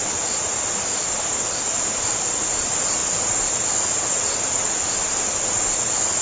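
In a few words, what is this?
insects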